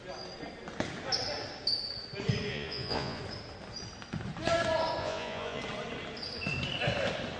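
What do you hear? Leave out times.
Futsal game sounds in a large gym: the ball thudding off feet and the hardwood floor, short high sneaker squeaks, and players and spectators shouting, with the hall's echo.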